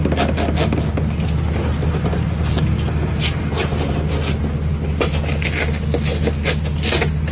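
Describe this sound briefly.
Cardboard and tape being handled while a box corner is taped: scattered scrapes, rustles and taps, a few sharper than the rest, over a steady low hum.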